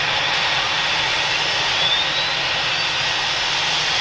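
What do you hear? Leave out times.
Boeing AH-64 Apache's twin turboshaft engines running on the ground with the rotors turning, a steady turbine whine over even rotor and exhaust noise.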